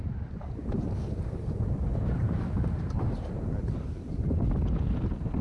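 Wind buffeting the camera's microphone: a loud, gusty rumble, strongest about four and a half seconds in.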